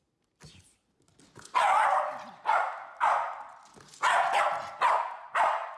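Jack Russell terrier barking in play: six sharp barks over about four seconds, each with a short echo after it.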